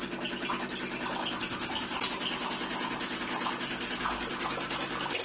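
DeLonghi Dedica espresso machine's vibration pump buzzing steadily while it pushes hot water out through the wand into a plastic measuring jug. The buzz changes pitch abruptly near the end.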